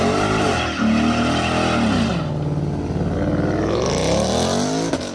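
Ford Mustang convertible's engine revving hard, its pitch climbing and dropping several times as it is launched with the rear tyres spinning and smoking. About four seconds in, a hissing rush of tyre noise rises over the engine.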